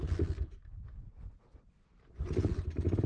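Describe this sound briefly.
Mini moto's small engine revving in short, uneven blips.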